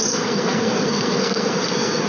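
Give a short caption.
Honey bees buzzing steadily over an opened hive, an even low hum.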